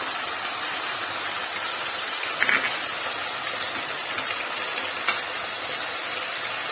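Hot oil sizzling steadily under beef mince, browned onions and tomatoes frying in a pot, with a couple of faint taps.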